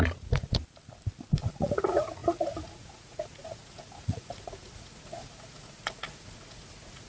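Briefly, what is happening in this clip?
Muffled underwater thumps and gurgles.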